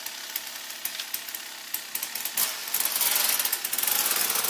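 2001 Kawasaki KX250 single-cylinder two-stroke engine with a Pro Circuit expansion chamber and silencer, running with a rapid crackle, then revved hard from about two and a half seconds in as the bike pulls away.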